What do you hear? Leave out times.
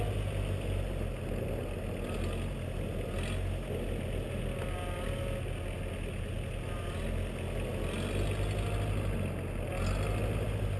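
Diesel engines running: a steady low drone from the idling Duramax pickup and the Massey Ferguson 1547 compact tractor.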